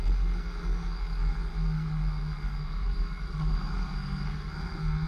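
Kawasaki ZX-6R Ninja's inline-four engine running at low revs while the bike rolls at low speed, under heavy wind rumble on the bike-mounted microphone. A steady low engine note comes through twice, for about a second each time.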